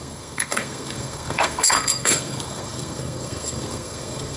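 A spoon clinking lightly against kitchenware, about six short clinks in the first two and a half seconds.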